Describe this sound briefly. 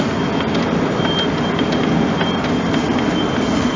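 Miniature steam locomotive and its train of passenger-carrying wagons passing close by, the wheels rumbling and clicking on the track.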